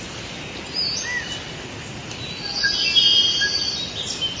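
Birds chirping and calling, with short whistled notes and a quick high trill midway through, over steady outdoor background noise.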